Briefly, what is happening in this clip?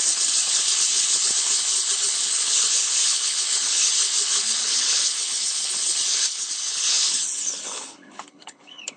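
Makita angle grinder with a sanding disc sanding a wooden knife handle: a loud steady high hiss over the motor's whine.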